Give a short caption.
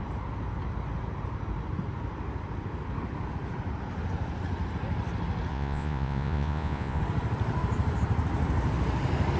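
Street traffic with a motor vehicle's low engine hum.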